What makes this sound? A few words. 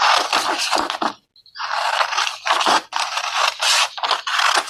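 scissors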